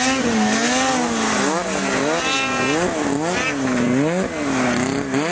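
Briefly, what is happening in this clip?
Snowmobile engines running. One engine's note holds steady.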